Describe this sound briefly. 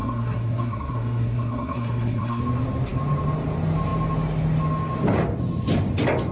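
Garbage truck's Cummins ISL diesel engine running the hydraulics as the packer panel cycles.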